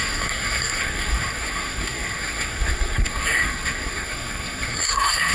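Sea water lapping and splashing against the side of a boat, with wind on the microphone. There is a single knock about two and a half seconds in, and the water noise grows louder and hissier from about four and a half seconds in.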